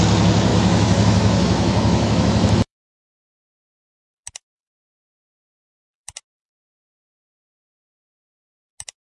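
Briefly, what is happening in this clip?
Diesel-hauled passenger train passing close by and pulling away.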